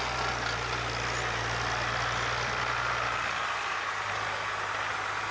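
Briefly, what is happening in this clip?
International Harvester 956 XL tractor's six-cylinder diesel engine running steadily under load while pulling a stubble cultivator, a low, even engine note.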